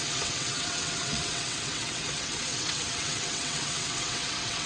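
Beef liver frying in a pan with sliced red onion, red chillies and curry leaves, giving a steady sizzling hiss.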